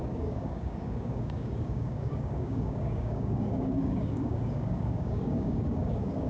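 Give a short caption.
Steady low ambient rumble with no distinct events.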